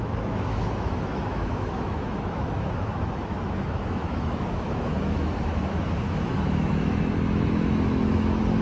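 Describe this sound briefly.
Steady noise of multi-lane road traffic, cars and motorbikes passing below.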